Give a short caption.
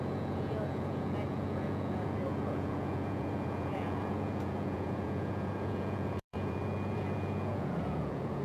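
Interior of a New Flyer XN60 articulated natural-gas bus cruising at road speed: a steady engine and drivetrain drone under tyre and road noise.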